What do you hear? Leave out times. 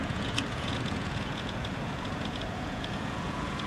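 Road traffic.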